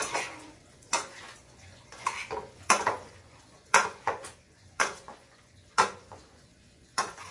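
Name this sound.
spoon and pan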